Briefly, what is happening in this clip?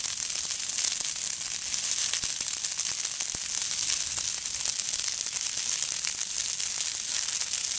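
Brush fire burning through grass clumps and shrubs, crackling and popping steadily, a dense hiss of many small pops.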